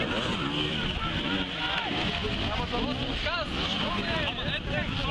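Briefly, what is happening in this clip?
Enduro dirt-bike engines revving up and down in short blips under load, the pitch rising and falling again and again.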